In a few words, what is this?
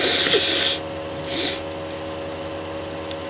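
sniff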